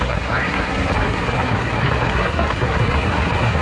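Steady wind and road noise from a Yamaha Super Ténéré motorcycle under way, picked up by a phone mounted just behind the windshield, with a low engine rumble underneath.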